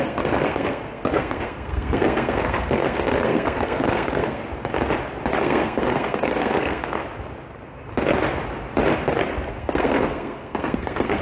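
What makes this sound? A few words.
fireworks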